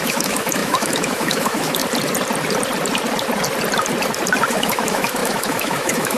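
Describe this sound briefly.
Shower running: a steady spray of water with small splashes and drips scattered through it.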